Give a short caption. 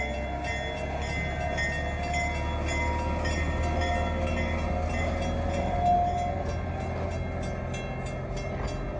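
Grade-crossing signal bell ringing in rapid, even strokes while a small diesel switcher locomotive rumbles past, hauling open-air passenger cars.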